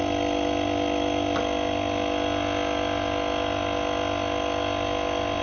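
Werther Sil-Air 15D silent airbrush compressor's refrigerator-type pump running steadily, filling its tank: a quiet, even hum with a few steady tones.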